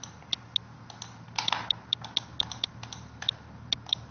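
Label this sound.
computer mouse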